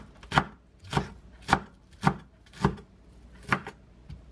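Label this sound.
knife chopping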